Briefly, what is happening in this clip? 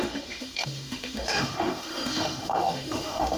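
Silicone spatula stirring and tossing cubed butternut squash frying in oil in a metal pot.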